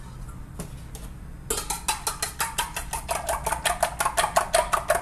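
Eggs being beaten with a metal fork in a stainless steel bowl: a few light taps, then from about two seconds in, a fast, even run of clinks as the fork strikes the bowl several times a second.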